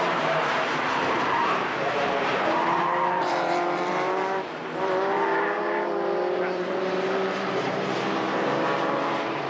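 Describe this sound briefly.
A pack of race cars accelerating together, many engines revving up through the gears at once, their pitches rising and overlapping.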